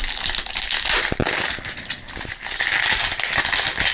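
Foil wrapper of a Pokémon trading card booster pack crinkling as it is torn open and pulled apart, with a few sharper crackles about a second in.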